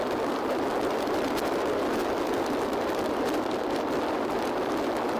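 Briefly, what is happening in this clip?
A steady, loud rush of riding noise from a motorbike at road speed, engine and wind over the microphone blended together, unchanging throughout.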